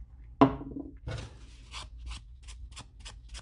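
A sharp knock with a short ring as a plastic glue bottle is set down on the workbench, then a paper towel rubbed over a small wooden lure in quick scratchy strokes, about four a second, wiping off excess glue around a freshly embedded BB weight.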